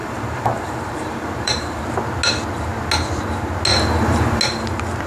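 Metal potato masher clinking against a glass mixing bowl while mashing boiled potatoes: about seven sharp clinks, roughly one every three-quarters of a second, each with a short ring.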